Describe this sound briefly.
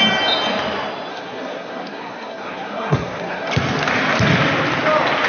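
A basketball bouncing a few times on a hardwood court, each bounce a sharp thud over the hall's steady background noise, with faint voices around it.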